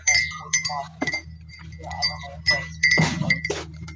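Light clinks over a thin, high ringing tone that keeps sounding with small breaks, and a short rustle about three seconds in.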